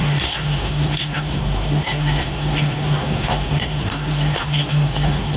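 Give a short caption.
Fish frying in hot oil in a pan: a steady sizzle with frequent sharp pops and crackles of spattering oil.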